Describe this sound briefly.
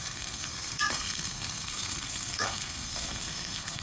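Potatoes frying in a small pan over embers.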